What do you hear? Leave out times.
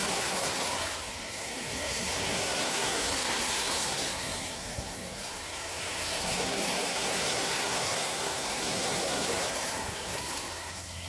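Small ocean waves breaking and washing up over a cobble beach.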